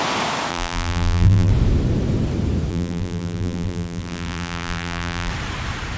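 Volcanic eruption: a deep rumbling blast swells about one and a half seconds in, then a steady rushing roar that cuts off suddenly near the end.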